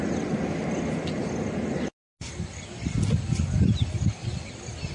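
Outdoor rural background noise: a steady rushing hiss that cuts out for a moment about one and a half seconds in, then quieter ambience with scattered soft knocks.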